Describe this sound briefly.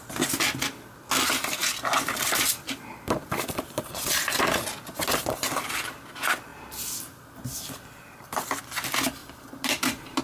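Hands handling a hard plastic DVD case and leafing through its paper insert: an irregular run of clicks, taps and paper rustles.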